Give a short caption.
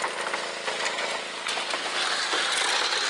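Highbanker at work: water rushing over the sluice with a steady hum from the pump's small engine underneath. Gravel and rocks clatter with occasional sharp knocks from a shovel.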